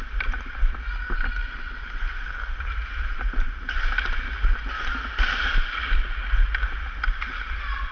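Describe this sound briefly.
Hockey skates carving and scraping across the ice, with irregular sharp clicks of a stick on the puck, heard through a body-worn action camera under a heavy low rumble of wind and motion noise.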